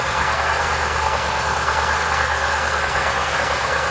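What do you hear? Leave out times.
2012 Yamaha V Star 950's V-twin engine being started.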